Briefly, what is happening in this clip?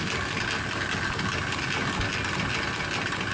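Machinery of a snack food extrusion line running: a steady mechanical hum with rapid, irregular clicking over it.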